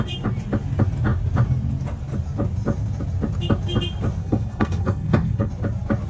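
Small hammer tapping on a gold ring in a goldsmith's hand work, a steady run of light metallic blows about three or four a second, over a steady low hum.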